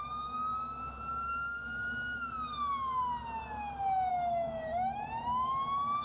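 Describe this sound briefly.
Emergency vehicle siren sounding a slow wail, heard from inside the vehicle.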